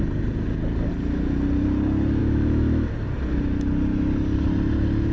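Motorcycle engine running as the bike rides along, its note slowly climbing with speed, briefly dipping about three seconds in, then climbing again.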